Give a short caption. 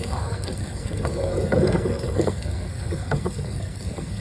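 Sewer inspection camera's push cable being pulled back out of a drain line by hand.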